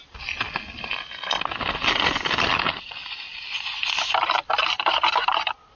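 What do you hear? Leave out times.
A metal spoon clinking against a metal camping mug.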